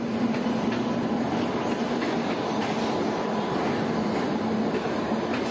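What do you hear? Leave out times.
Indian Railways passenger coaches rolling past along the platform: a steady, loud rumble of wheels on rail, with faint clicks as the wheels cross rail joints.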